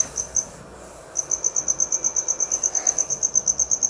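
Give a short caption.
A cricket calling: a high-pitched trill of rapid, even pulses. It starts as a few broken chirps.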